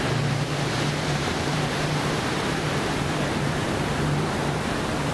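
Canal lock chamber filling by gravity: turbulent water boiling up and churning in a loud, steady rush, with a steady low hum underneath.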